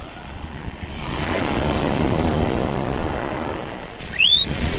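Surf washing onto a sandy beach, with wind buffeting the microphone; the wash swells about a second in. Near the end comes a brief high whistle that rises in pitch, the loudest sound here.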